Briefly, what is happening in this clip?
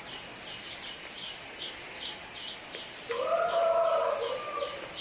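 Background birdsong.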